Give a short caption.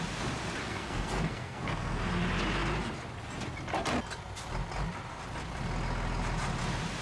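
Diesel engine of heavy earthmoving machinery running loudly.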